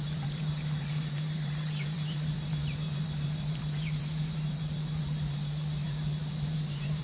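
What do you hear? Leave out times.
Steady outdoor wetland ambience: a constant low hum and high hiss.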